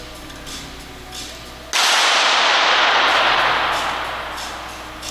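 A sharp crack from a .22 sport pistol shot about one and a half seconds in. A loud hiss follows and fades away over about three seconds.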